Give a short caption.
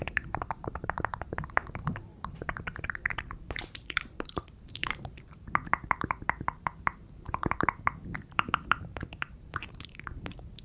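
ASMR mouth sounds made right at a microphone.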